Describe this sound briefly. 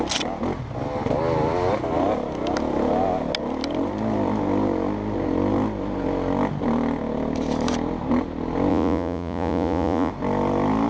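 KTM EXC-F 250's single-cylinder four-stroke engine under hard riding, its pitch rising and falling continuously as the throttle is worked, with occasional knocks and rattles.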